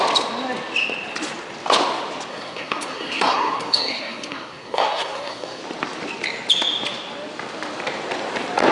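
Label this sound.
tennis match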